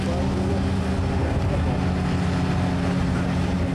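Engines of several folkrace cars running together on the start grid, a steady low drone that holds throughout.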